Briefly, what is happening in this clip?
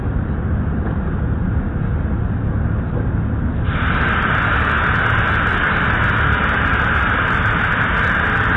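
Steady, loud machinery rumble at an effluent treatment plant.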